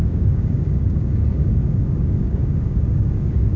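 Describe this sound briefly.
Steady low rumble of engine and airflow noise inside the cabin of an Airbus A330-300 airliner descending on approach to land.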